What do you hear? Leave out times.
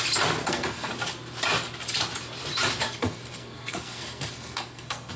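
A large cardboard shipping box being unpacked by hand: flaps pulled open and folded back, and paramotor parts lifted out and set down, giving irregular rustles, scrapes and knocks of cardboard and packing. A steady low hum runs underneath.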